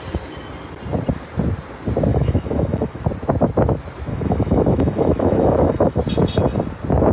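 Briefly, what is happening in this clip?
Outdoor street noise.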